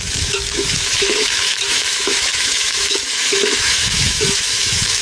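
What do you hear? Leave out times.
Sliced onions sizzling in hot oil in an aluminium pot, sautéed toward golden brown. A metal ladle stirs them, with frequent short scrapes and ringing knocks against the pot.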